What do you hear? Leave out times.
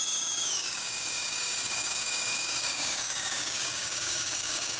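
Handheld drill spinning a whisk attachment through cake batter in a metal bowl.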